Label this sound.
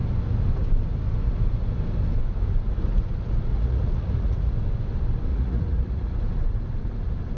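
car engine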